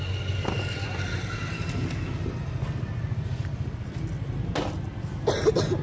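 Street traffic with a motor scooter's engine running close by, a steady low rumble; a few short knocks and rustles about five seconds in.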